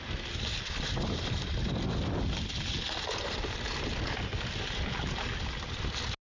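Wind buffeting the microphone of a handlebar-mounted camera on a mountain bike, mixed with the rumble and rattle of the tyres rolling over a bumpy dirt forest track. It cuts off suddenly near the end.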